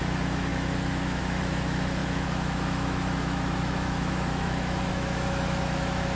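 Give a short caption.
Electric arc welding on steel, a continuous crackling sizzle over a steady low hum.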